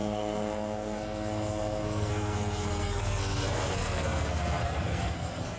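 Light helicopter flying low and coming close: an engine whine of several tones falling slowly in pitch, with a pulsing rotor chop that grows louder, peaks about four and a half seconds in, then eases.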